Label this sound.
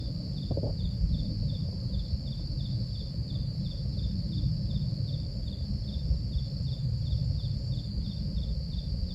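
insects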